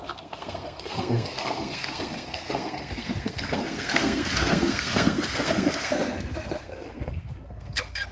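An American Staffordshire terrier running through shallow water, splashing steadily, loudest around the middle. Two short, sharp sounds come near the end.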